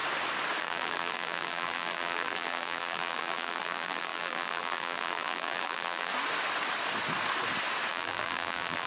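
Steady rush of running water, an even hiss that holds at one level throughout.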